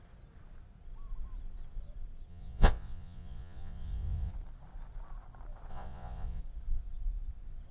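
A slingshot shot: one sharp snap of the released rubber bands about two and a half seconds in, the loudest sound. Faint short bird chirps and a low wind rumble around it.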